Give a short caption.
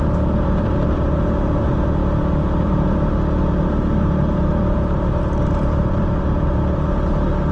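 Motorcycle engine running steadily while riding, over continuous road rumble.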